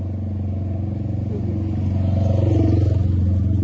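Motorcycle engine running steadily, growing louder over the first three seconds.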